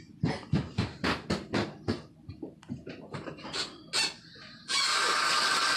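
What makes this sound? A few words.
bathtub tap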